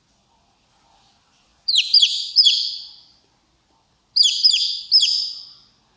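Baby chick peeping: two bursts of three quick, high notes each, about two and a half seconds apart.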